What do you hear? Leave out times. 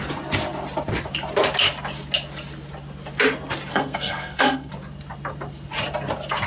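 A drop-in double-bowl sink knocking and clunking against the edges of a laminate countertop's cutout as it is lowered and set in place, in a string of sharp knocks.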